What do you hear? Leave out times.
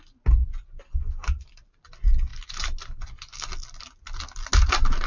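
Plastic cello wrappers on Panini Mosaic trading-card packs being torn open and crinkled by gloved hands.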